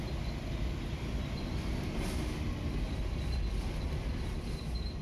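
Leyland National 2 bus's rear-mounted diesel engine running under way, heard from the back of the saloon as a steady, deep rumble.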